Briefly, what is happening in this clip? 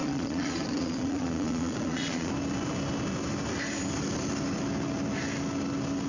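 Sumitomo HA60C asphalt paver working close up: its engine running steadily while the slat conveyor chains carry asphalt mix.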